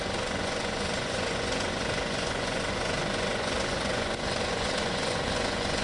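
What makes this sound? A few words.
record player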